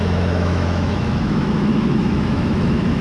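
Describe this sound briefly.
John Deere 3350 tractor's diesel engine running, heard from inside the cab.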